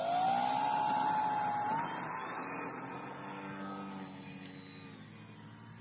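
RC model plane's motor spooling up to full throttle for takeoff: a high whine that rises quickly, holds steady, then steps up briefly about two seconds in. It then fades and drops slightly in pitch as the plane climbs away.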